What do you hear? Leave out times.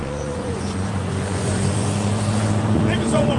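A vehicle engine droning steadily at one pitch.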